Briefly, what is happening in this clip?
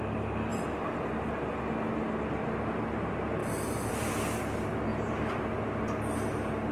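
Diesel engine of an overhead-equipment inspection car running with a steady hum.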